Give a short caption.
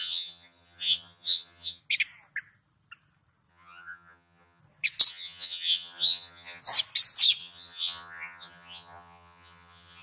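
Baby macaque screaming in shrill, high-pitched squeals, in three long bouts with short breaks between them.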